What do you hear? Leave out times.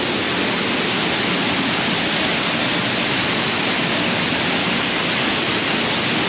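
The Oropendola Waterfall, an 82-foot fall, pouring into its pool: a loud, steady, even rush of falling water with no breaks.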